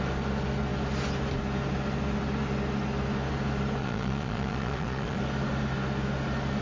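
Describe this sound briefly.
Kubota Grand L4760 tractor's diesel engine running steadily under load as it drives a front-mounted snowblower through snow crusted with ice, heard from inside the closed cab.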